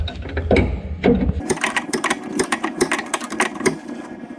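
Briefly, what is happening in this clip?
Hand tools clicking and clinking against the metal fittings of a skid steer's hydraulic valve.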